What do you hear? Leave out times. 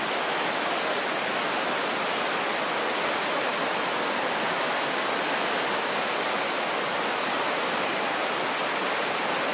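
Whitewater river rapids rushing, a steady, unbroken noise of churning water.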